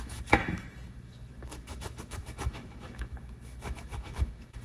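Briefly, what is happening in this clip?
Kitchen knife cutting a whole tender jackfruit into rounds on a wooden cutting board: repeated short scraping cuts through the knobbly rind and taps of the blade on the board, with a few sharp, louder knocks.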